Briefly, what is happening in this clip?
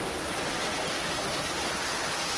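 An Amtrak Acela Express high-speed electric trainset approaching and passing close by at speed.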